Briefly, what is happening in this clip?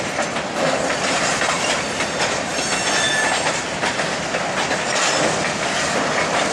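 Covered grain hopper cars rolling slowly past on jointed track, their wheels clicking and knocking over the rail joints and crossing in an irregular beat, with brief high squeals now and then.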